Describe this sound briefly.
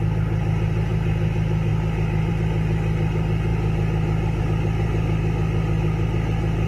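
2017 Ford 6.7 L Power Stroke V8 turbodiesel with a compound turbo setup (BorgWarner S475 over the stock turbo), heard at the tailpipe.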